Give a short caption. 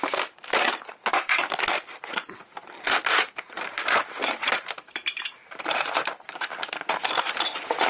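Clear plastic and cardboard toy packaging crinkling and rustling as it is handled and pulled apart, with many sharp clicks and snaps, while the toy is taken out of its box.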